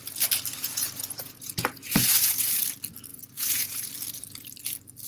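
Kitchen knife slicing into raw chicken thighs on a wooden cutting board, with the crinkle of a disposable plastic glove: irregular scratchy rustling, and two sharp clicks about halfway through.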